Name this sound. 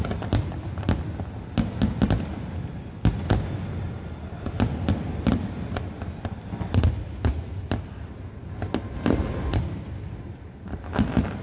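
fireworks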